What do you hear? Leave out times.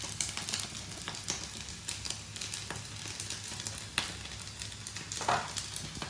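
A crispy corn mixture frying in oil in a frying pan, sizzling and crackling steadily with many small pops, and a spatula now and then scraping and pressing it in the pan.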